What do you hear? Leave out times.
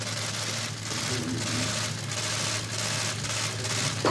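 Press cameras' shutters firing in rapid, overlapping bursts of clicks, over a steady low hum.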